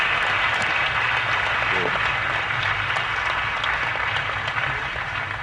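Audience applause, faint and steady, slowly dying away toward the end.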